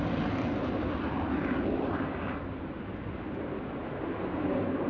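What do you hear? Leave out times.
Sukhoi Su-27's twin AL-31F turbofan engines running on afterburner as the fighter pulls up and turns away, a loud, steady roar.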